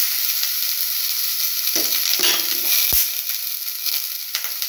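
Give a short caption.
Chopped shallots sizzling in hot oil in a pan, with frequent short clicks and scrapes of stirring.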